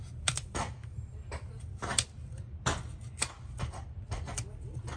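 Sharp, irregular clicks and snaps, about two a second, of a farrier's steel hand tools (hoof nippers) working on a horse's hoof, over a steady low hum.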